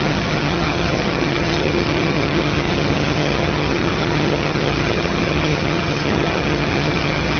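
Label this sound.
machinery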